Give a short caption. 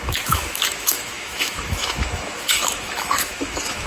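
Close-up chewing of raw cucumber, with irregular crisp crunches as it is bitten and chewed.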